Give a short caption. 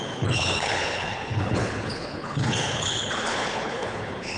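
Squash rallies: the ball cracking off rackets and smacking the front and side walls in a sharp, irregular series of strikes that echo around the court, with short squeaks between them.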